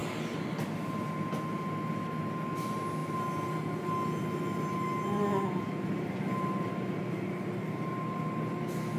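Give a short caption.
Automatic tunnel car wash machinery running: a steady machine hum with a high whine, over the rush of water spraying. A few short knocks.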